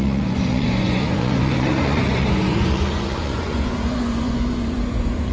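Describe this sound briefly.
Porsche 918 Spyder's V8 running at low speed with a heavy deep rumble, its pitch rising and falling as it creeps along.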